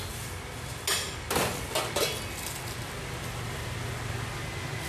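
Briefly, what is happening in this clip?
White ceramic bowls clinking and knocking against each other and the stainless-steel counter as they are handled.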